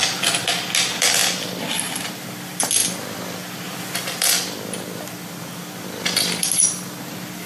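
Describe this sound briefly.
Small coins clinking and clicking together in short clusters, played through a laptop's small speakers, over a faint steady hum.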